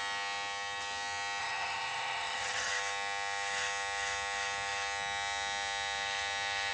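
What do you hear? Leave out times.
Corded electric hair clipper running with a steady buzzing hum, its pitch holding even throughout, with a few brief scratchy touches as it works over a child's short hair.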